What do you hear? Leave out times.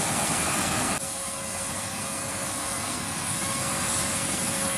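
Claas Lexion 7500 Terra-Trac combine harvester running while harvesting barley.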